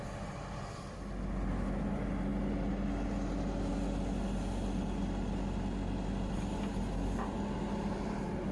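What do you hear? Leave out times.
Diesel engine of an ACE AX-124 backhoe loader running steadily while its backhoe digs.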